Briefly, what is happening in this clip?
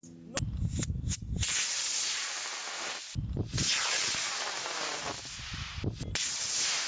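Rocket motors firing at lift-off.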